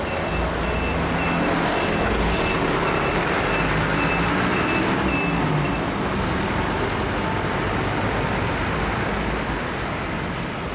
Funeral team
Sony Hi-MD MZ-RH1 +Sony ECM-MS907